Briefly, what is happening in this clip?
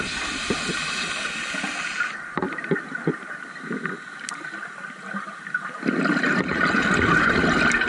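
Scuba diver breathing through a regulator underwater: rumbling bursts of exhaled bubbles alternating with shorter, higher hissing inhalations, about four breaths in all.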